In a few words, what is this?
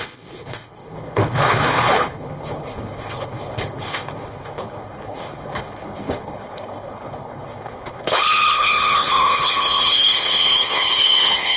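grinder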